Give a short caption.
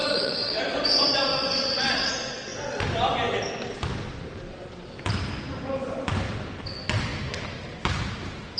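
Basketball game in a gym: the ball bouncing on the hardwood floor, sneakers squeaking, and players calling out, all echoing in the large hall.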